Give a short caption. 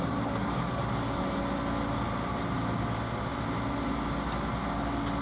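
Diesel engine of a Liebherr road-rail excavator running steadily, with a few faint clicks.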